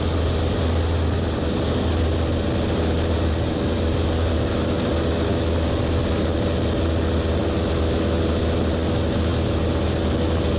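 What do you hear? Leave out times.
Cessna 140A's piston engine and propeller running at a steady power setting, a loud, unchanging drone with no rise or fall in pitch.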